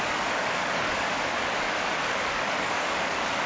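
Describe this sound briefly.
Mountain waterfall and white-water torrent rushing over rocks, a steady, unbroken rush of water.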